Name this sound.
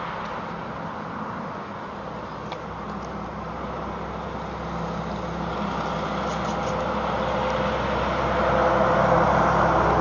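diesel train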